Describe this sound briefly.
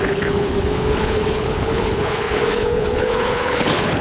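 Brushless motors and propellers of a hexacopter running in flight, heard close up from a camera on the frame. It is a steady, buzzing whine whose pitch wavers slightly with throttle, with occasional short rushes of air noise.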